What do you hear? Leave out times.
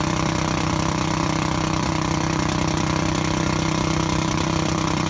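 Handheld pneumatic jack hammer (rock drill) with a long drill steel, hammering steadily into a soil slope to bore a soil-nail hole; a rapid, continuous chatter at a loud, even level.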